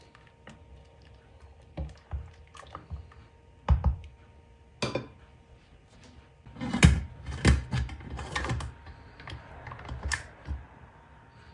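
Scattered metal clanks and clicks as an Amazon Basics pressure cooker's lid is set on its pot and locked closed, with the loudest clanks about six and a half to eight and a half seconds in.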